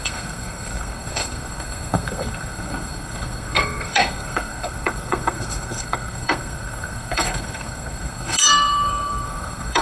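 Scattered small clicks and ticks over a faint steady high hum. About eight and a half seconds in comes one bright metallic ding that rings out for about a second, then a quick run of clicks near the end.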